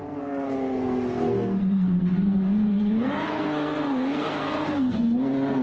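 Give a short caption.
Porsche 911 GT3 flat-six rally engine driven hard on a stage.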